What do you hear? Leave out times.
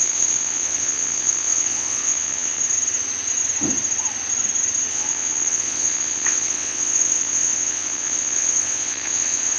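Steady high-pitched chorus of night insects.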